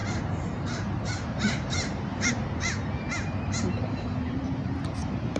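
A crow cawing in a series of short calls, about two a second, which stop about four seconds in.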